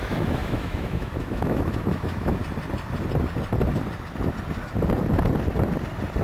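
Farm machinery running: a tractor's diesel engine with a belt-driven threshing drum, a steady loud rumble with uneven knocks and clatter through it.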